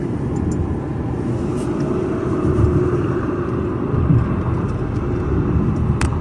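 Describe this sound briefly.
Steady road and engine noise of a moving car heard from inside the cabin, a low rumble that swells and fades now and then.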